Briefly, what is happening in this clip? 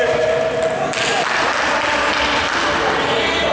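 Table tennis balls clicking against bats and the table in rallies, heard over people talking.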